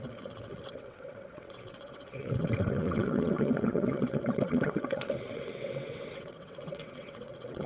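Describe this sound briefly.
Scuba diver breathing through a regulator underwater.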